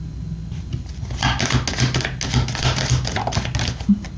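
A quick, irregular run of light clicks and taps from tarot cards being handled on a table. It starts about one and a half seconds in and stops shortly before the end.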